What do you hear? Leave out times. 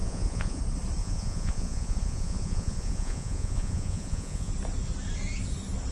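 A steady, high-pitched chorus of singing insects, with a low rumble underneath and scattered clicks.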